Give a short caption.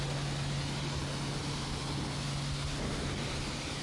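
Kärcher K4 electric pressure washer running, its lance spraying water at a car: a steady loud hiss of spray over the constant hum of the pump motor.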